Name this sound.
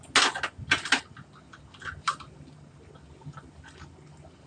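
kitchen utensils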